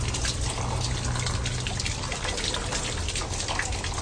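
Shower running, water spattering and dripping steadily.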